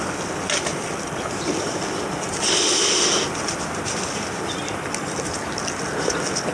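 Two small dogs sniffing about and their claws ticking on concrete as they hunt for crickets. There is a sharp click just under a second in, and a louder rustling about three seconds in that lasts under a second.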